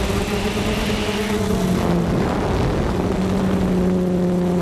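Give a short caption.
Electric motors and propellers of a small camera drone humming steadily at a few close pitches, which shift up and down a few times as the throttle changes.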